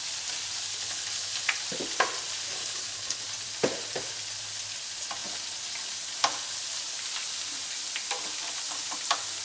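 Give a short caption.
Flour-coated shrimp deep-frying in hot oil in an electric deep fryer: a steady sizzle.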